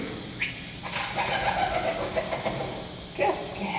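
Pigeon's wings flapping as it flies past a row of microphones, heard through a lecture hall's speakers from a projected video. The flapping runs from about a second in until shortly before the end.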